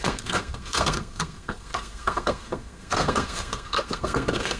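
Clear plastic folding gift box being unfolded and flexed by hand, its thin sheet crackling and clicking irregularly as the creases open. There is a quick cluster of sharper clicks about three seconds in.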